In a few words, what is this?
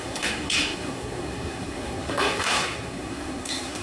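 screwdriver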